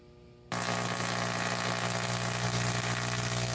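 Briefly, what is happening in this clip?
Vacuum tube Tesla coil (GU-81M) switching on and firing.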